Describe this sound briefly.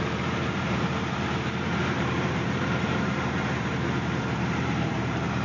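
Sonalika DI-50 RX tractor's diesel engine running steadily as the tractor drives across a grass field, heard close up from the driver's seat.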